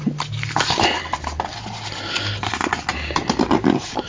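Small plastic toy parts and their packaging being handled on a table: light clicks, taps and rustling, coming thicker and quicker in the last second and a half.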